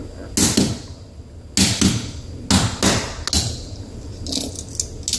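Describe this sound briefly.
Soft-boiled eggs, chilled in ice water, tapped against a hard surface to crack their shells.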